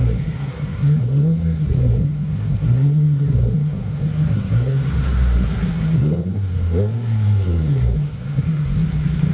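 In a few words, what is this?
car exhaust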